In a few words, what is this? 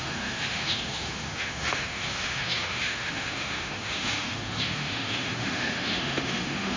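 footsteps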